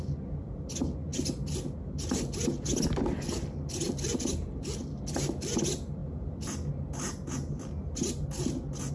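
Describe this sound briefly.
Small hobby servo motors of an Arduino laser turret whirring in many short, irregular bursts as the laser is steered back and forth, over a steady low hum.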